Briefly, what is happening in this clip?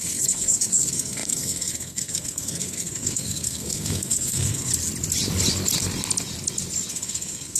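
Hummingbird wings whirring as several birds hover and dart around the nectar feeders, mixed with high, thin chirping.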